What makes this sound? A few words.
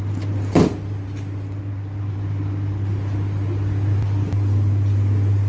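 hum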